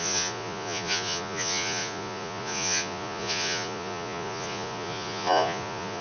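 Rubber spatula scraping cornbread batter out of a glass bowl and spreading it over a casserole, a series of short scrapes about once a second, then a sharp knock about five and a half seconds in.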